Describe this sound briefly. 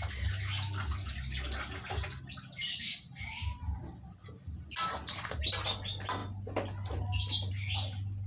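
Birds chirping and squawking in the background over a steady low hum, with a metal spatula scraping and knocking against an aluminium wok as spice-coated chicken pieces are turned.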